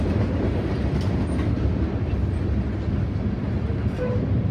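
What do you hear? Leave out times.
Freight train cars rolling past: a steady rumble of steel wheels on rail, with scattered clicks and clanks from the wheels and couplers.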